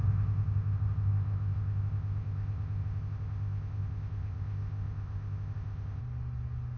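Steady low electrical hum with a faint even hiss underneath: the recording's background noise, with no other sound.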